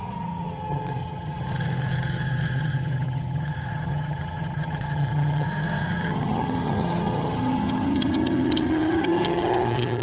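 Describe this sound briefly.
Aprilia Tuono V4's V4 engine with its stock exhaust, heard from onboard on a track lap.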